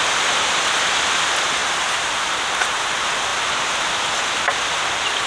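Steady outdoor hiss of ambient noise, with one sharp clack about four and a half seconds in as ginger pieces are tipped from a small clay bowl into a larger clay bowl.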